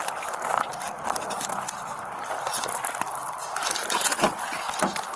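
Footsteps on a gravel road mixed with the rustle and scrape of clothing and gear rubbing against a body-worn camera's microphone, with scattered small clicks. A sharper knock comes about four and a half seconds in as the wearer reaches a car.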